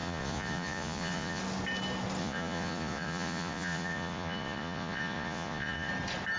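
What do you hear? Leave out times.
An approaching passenger train heard at a station.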